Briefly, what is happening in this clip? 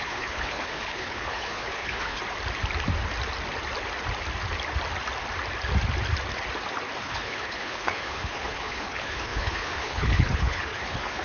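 Shallow rocky stream babbling steadily over stones, with a few brief low rumbles.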